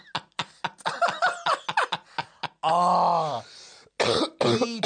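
Two men laughing hard in quick, breathy, coughing bursts, with a long falling groan-like laugh about two and a half seconds in and more laughter near the end.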